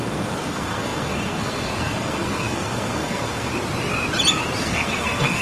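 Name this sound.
birds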